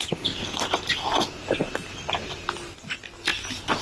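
A paper picture book being opened and its pages turned by hand: a scatter of faint, sharp crackles and clicks from the cover and pages, the loudest about one and a half seconds in.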